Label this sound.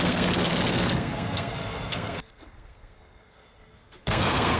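tank gun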